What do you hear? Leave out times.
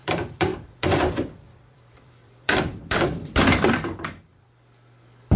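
Metal parts being handled at a UTV's steering shaft and steering box: a string of dull thunks and knocks in small clusters.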